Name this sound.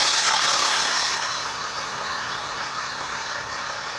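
diesel engine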